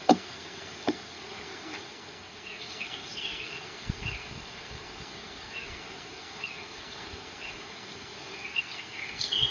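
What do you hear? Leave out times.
A bird calling over a steady rush of flowing water.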